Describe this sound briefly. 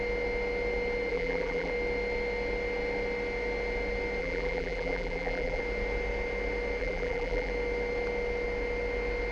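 Helicopter in level flight: a steady drone with several constant, unchanging tones that holds the same level throughout.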